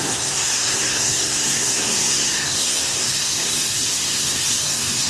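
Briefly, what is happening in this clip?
Compressed-air paint spray gun with a suction-feed cup hissing steadily as it sprays paint on a door.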